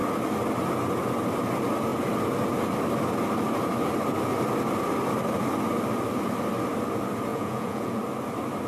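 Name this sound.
gas burner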